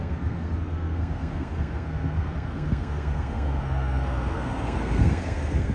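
City street traffic: a steady low engine rumble from vehicles nearby, with the hiss of a passing car swelling about four to five seconds in.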